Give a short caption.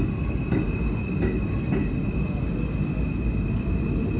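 R160 subway train pulling out of the station.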